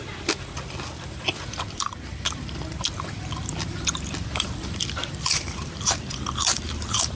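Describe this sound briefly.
Close-up biting and chewing of grilled pig head meat.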